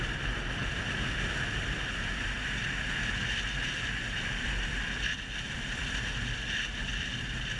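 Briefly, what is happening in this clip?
Steady wind rush on a helmet-mounted camera while riding a Suzuki SV650 motorcycle at speed, with the bike's V-twin engine running underneath.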